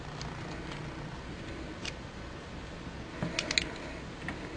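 A small screwdriver works screws out of the plastic housing of a GHD Eclipse hair straightener: scattered faint clicks and ticks, with a quick run of louder clicks a little past halfway.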